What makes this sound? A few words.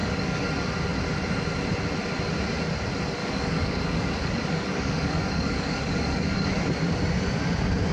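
train horn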